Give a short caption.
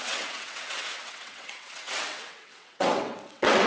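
Crumpled brown kraft packing paper rustling and crackling as it is pulled out of a cardboard shipping box.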